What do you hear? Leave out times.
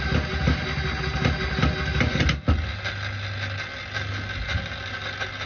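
Electric cable-stripping machine running as single-core aluminium-armoured cable goes through it.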